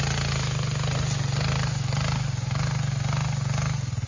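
Four-wheeler (ATV) engine running steadily at low speed under load while it tows a dead riding mower, holding one even pitch with no revving. Faint scraping of dry brush mixes in.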